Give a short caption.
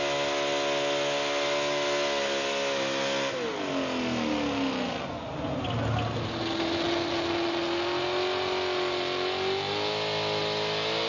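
Engines of modified pulling vehicles running at high, sustained revs while dragging a weight-transfer sled down the track.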